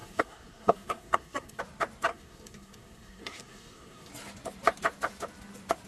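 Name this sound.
knife chopping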